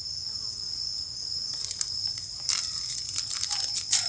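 Insects chirring in a steady high-pitched chorus, with a run of crackling, crunching clicks through the second half, loudest near the end.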